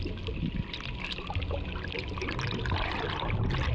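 Water rushing and bubbling around an underwater camera as a spearfisher swims, a low rumble with crackling bubbles that grows louder about three seconds in as the camera nears the surface.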